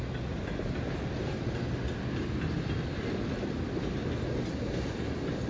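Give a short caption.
Empty open-top hoppers and gondolas of a freight train rolling past over a grade crossing, a steady rumble of wheels and cars.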